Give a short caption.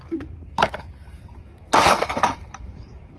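Dry lumps of multani mitti (fuller's earth clay) being broken apart by hand.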